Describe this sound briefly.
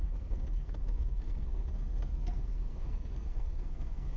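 Jeep driving slowly on a dirt road, heard from inside the cab: a steady low engine and road rumble.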